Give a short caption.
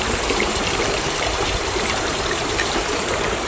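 Steady rushing hiss with a few faint crackles from a small wood fire.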